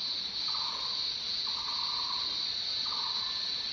華龍巷, Yuchi Township, Nantou County - In the morning
Cicada sounds, Bird sounds, In the morning
Zoom H2n MS+XY